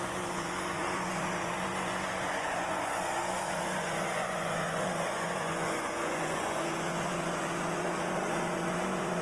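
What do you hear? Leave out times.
A pulling semi truck's diesel engine runs hard under load as it drags the weight-transfer sled.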